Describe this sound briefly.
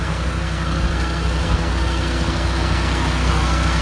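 A 1994 Suzuki Carry's 657 cc F6A three-cylinder engine idling steadily, picking up slightly at times.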